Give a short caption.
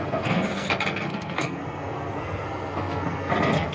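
XCMG XE370CA crawler excavator at work: its diesel engine runs steadily under load, with repeated clanks and knocks as the bucket digs into the sand and soil pile.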